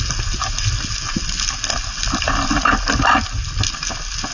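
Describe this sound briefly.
Underwater ambience on a rocky reef: a steady crackling made of many irregular small clicks. A few louder knocks and scrapes stand out above it.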